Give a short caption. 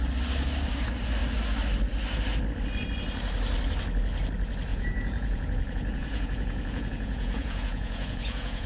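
Suzuki Inazuma GW250's 248 cc parallel-twin engine running steadily at low speed, with a deep rumble.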